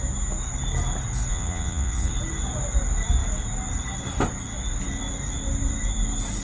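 Steady high-pitched background drone, with a single faint click about four and a half seconds in.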